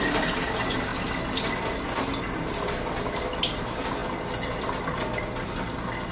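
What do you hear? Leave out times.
Starchy rinse water poured off a metal bowl of long-grain rice into a stainless steel sink.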